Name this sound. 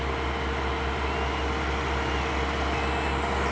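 tractor engine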